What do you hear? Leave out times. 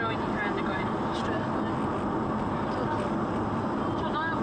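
Steady road and engine noise inside a moving car's cabin at main-road speed, recorded by a dashcam. Faint voices murmur a few times.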